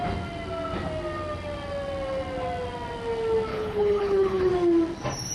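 Kintetsu 1420 series electric train's VVVF inverter traction motors whining in a steadily falling pitch as the train slows. The whine cuts out about four and a half seconds in, and a high squeal follows near the end as it comes to a stop.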